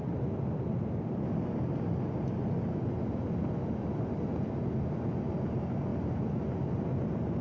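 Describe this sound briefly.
Steady drone of an airliner cabin in flight: jet engine and airflow noise heard from a window seat, an even rumbling hiss that does not change.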